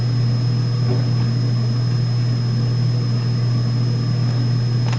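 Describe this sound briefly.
A steady low hum with a thin, faint high whine above it, unchanging throughout.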